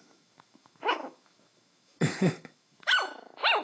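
Morkie-poo puppy, under four weeks old, yipping. A soft yip comes about a second in, then two short low gruff barks, then two loud high yips near the end that rise and fall in pitch.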